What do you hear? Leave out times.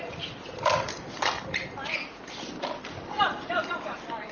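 Pickleball paddles hitting a plastic ball in a rally.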